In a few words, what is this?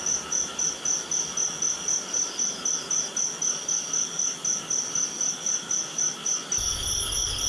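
cricket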